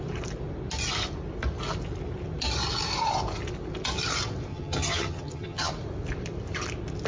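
A slotted spatula stirring a thick chilli sambal with pieces of fried lung in a pan: irregular wet scrapes and knocks against the pan, the longest a little after two and a half seconds in, over a steady low hum.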